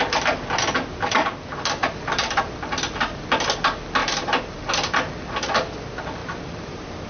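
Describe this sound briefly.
Hand ratchet wrench clicking in repeated quick runs, broken by short pauses, as bolts are run in to fasten a transmission to the flywheel housing.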